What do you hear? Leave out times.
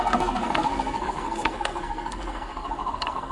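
Whine of a scale RC crawler's electric motor and gear drivetrain as the truck drives over stones.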